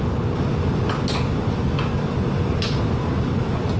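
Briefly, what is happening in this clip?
Hand tools working on a BMW N62 V8's camshaft sprockets and timing chain while the cams are turned into position for timing: a handful of sharp metallic clicks and taps.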